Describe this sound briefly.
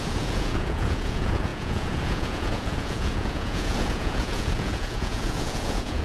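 Heavy wind noise buffeting the microphone of a motorcycle riding at road speed, a steady low rush with nothing standing out above it.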